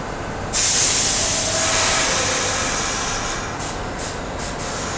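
Pullman Standard R46 subway car venting compressed air from its air brake system: a sudden loud hiss about a second in that tapers off over the next couple of seconds, then several short puffs of air.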